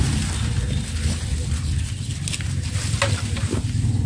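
Rustling and faint snaps of corn plants as people push through a cornfield on foot, over a low, uneven rumble on the microphone.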